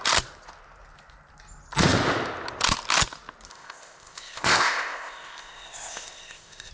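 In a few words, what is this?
shotgun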